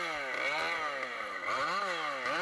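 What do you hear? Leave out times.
Husqvarna 572 XP G two-stroke chainsaw delimbing a felled conifer stem.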